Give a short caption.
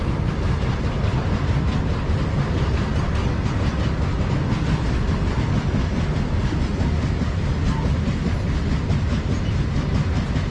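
Heavily loaded freight train of open wagons rolling past close by, a loud steady noise of wheels on the rails.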